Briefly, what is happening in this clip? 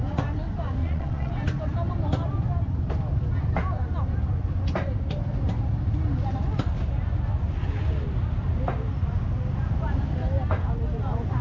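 Busy open-air market ambience: voices of people talking in the background over a steady low rumble, with scattered small clicks and knocks.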